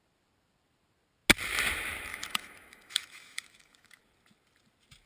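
A Tannerite exploding-target charge going off close by with one sharp, loud bang about one and a half seconds in, its noise dying away over a second or so. A few sharp ticks and a dull thud follow as debris comes down.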